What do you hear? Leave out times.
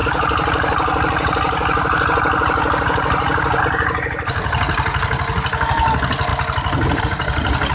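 Single-cylinder diesel engine of a two-wheel hand tractor running steadily under load as its cage wheels plough a flooded rice paddy.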